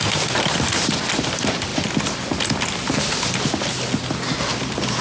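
Irregular footsteps and light knocks on a hard floor, a few a second, over a steady low hum.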